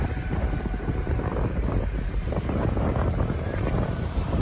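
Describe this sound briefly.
Inside a moving bus: steady engine and road noise.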